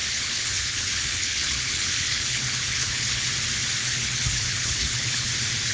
Sound effects > Objects / House appliances
WATRSpray-Samsung Galaxy Smartphone, MCU Hose, On Water Nicholas Judy TDC
A water hose spraying on water.
hose, Phone-recording, spray, water